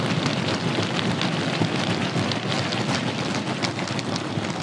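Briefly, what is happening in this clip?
Crowd of spectators clapping and cheering: a steady wash of noise with many sharp claps through it.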